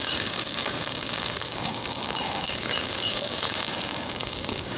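A bird calling in short runs of three or four clear, evenly spaced notes, repeated twice, over the faint sizzle of food frying in a skillet. A couple of sharp clicks of a fork against the pan.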